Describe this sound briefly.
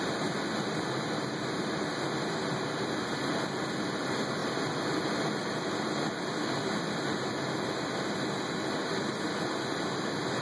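Helicopter in flight, heard from on board: a loud, steady drone of engine and rotor that does not change.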